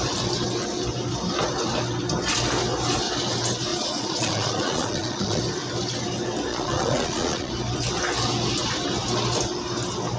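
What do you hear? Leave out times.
Shredded cabbage and beef sizzling in a pot over a gas burner on medium heat, a steady hiss, with a spatula scraping and clicking against the pot now and then as the stew is stirred.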